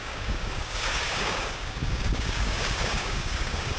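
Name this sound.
lake waves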